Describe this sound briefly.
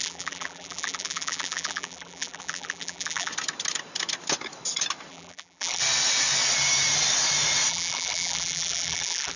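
Portable band saw cutting a metal bar held in a vise. After some clattering and clicks as the work is set up.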